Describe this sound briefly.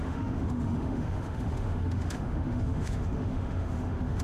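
Steady engine and road noise inside a moving car's cabin, a continuous low drone.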